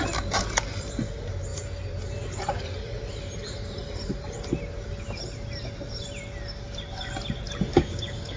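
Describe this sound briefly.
Small birds chirping on and off over a steady low rumble.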